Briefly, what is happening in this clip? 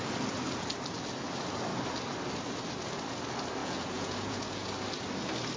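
Hotteok frying in oil on a flat griddle.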